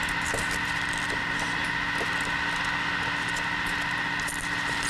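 Thermomix running steadily on speed 1.5 while heating sugar syrup toward 120 °C: an even machine hum with a steady whine. A few soft clicks of gelatin sheets being handled, about half a second in and again near the end.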